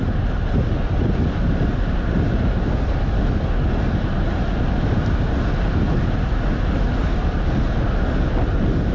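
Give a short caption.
Steady wind rush buffeting the microphone of a moving bike.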